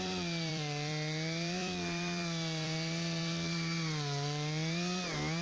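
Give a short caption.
Stihl MS 250 two-stroke chainsaw at high revs cutting through a coconut palm trunk near its base, the engine pitch dipping and recovering as the chain bites.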